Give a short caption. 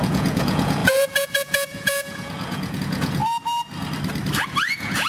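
Steam traction engines running, a steady low mechanical hum.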